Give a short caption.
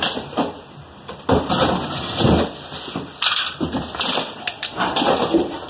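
Cardboard box being opened and unpacked: flaps bending, packaging rustling and crinkling, with irregular clicks and knocks.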